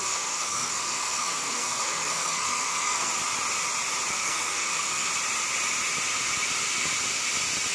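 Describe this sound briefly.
CNC machining centre plunge milling a slot in stainless steel with a 32 mm four-insert plunge mill: a steady, loud cutting noise with a constant high whine.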